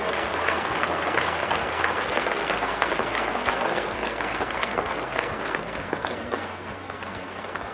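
Audience applauding: a dense round of clapping that slowly dies down towards the end.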